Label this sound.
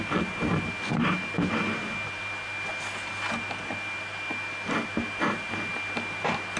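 cat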